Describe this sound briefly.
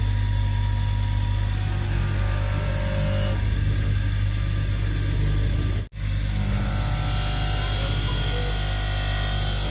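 An electric power tool running steadily, with a strong motor hum, of the kind used to strip rust from the saw's iron blade.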